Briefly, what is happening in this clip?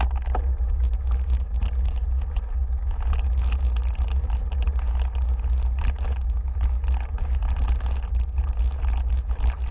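Wind buffeting the microphone of a camera carried on a bike ride down a bumpy dirt trail, giving a steady deep rumble. Frequent small rattles and knocks come through from the rough ground.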